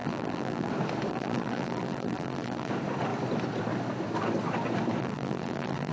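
Game-drive vehicle driving along a bush track: a steady engine drone with frequent rattles and knocks as it jolts over the rough ground.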